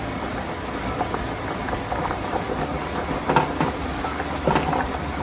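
A plastic spoon stirring vinegar-soaked sliced red onions in a bowl: scattered small wet clicks, with two louder ones about three and four seconds in, over a steady hiss.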